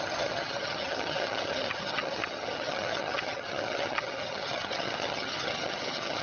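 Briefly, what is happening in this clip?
Motorized toy trains running on plastic track.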